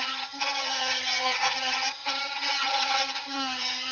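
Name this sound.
rotary tool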